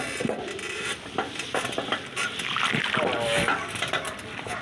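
Bicycle rolling over a rough dirt path: crackling tyre noise with frequent clicks and rattles, and a brief squeak about three seconds in.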